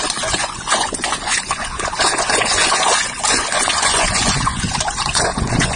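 Shallow water splashing and sloshing as a small plastic toy dump truck is swished back and forth through it by hand, a run of quick, irregular splashes.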